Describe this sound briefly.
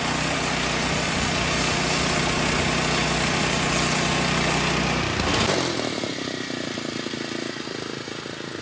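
Small gasoline engine on a Woodland Mills HM126 bandsaw mill running steadily.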